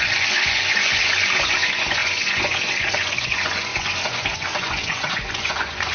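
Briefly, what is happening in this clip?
Gram-flour batter dropping through a perforated steel cylinder into hot oil, sizzling strongly as the boondi fry.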